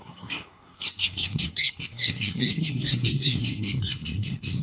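A bird calling in a quick, even run of short, high chirps, about four a second, starting about a second in, over a low rumble.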